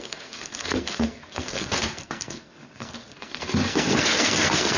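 Crinkling and rustling of a thick non-woven fabric tote bag being handled and unfolded over a cardboard box. There are a few soft rustles and taps at first, then louder, continuous rustling from a little before four seconds in.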